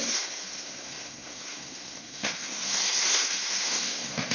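Thin plastic bag rustling and crinkling as it is pulled off a plastic bucket, louder again about three seconds in.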